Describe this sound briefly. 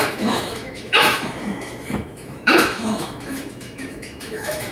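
Small black-and-tan dog barking up at a person.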